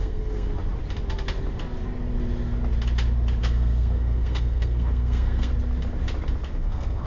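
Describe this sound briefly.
Riding inside a bus: a low engine drone that swells and eases, with the cabin rattling and creaking over it.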